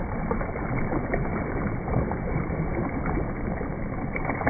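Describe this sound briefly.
Small waves lapping against rocks and washing over a pebble beach, swelling louder now and then.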